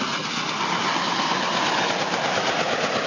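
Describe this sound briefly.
Kaman K-MAX intermeshing-rotor helicopter flying, its rotor and engine noise steady and growing louder.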